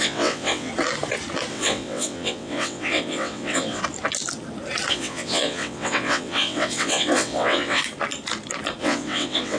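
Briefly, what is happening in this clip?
Close-up chewing of a crunchy pizza crust: a quick run of small crunches and mouth clicks.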